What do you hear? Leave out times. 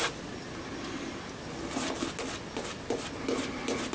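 Razorock boar-bristle shaving brush working lather over the face.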